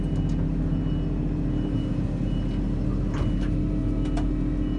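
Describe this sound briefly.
Hardi Alpha EVO 2 self-propelled sprayer's engine running steadily, heard from inside the closed cab. A thin, high warning beeper repeats at an even rate throughout.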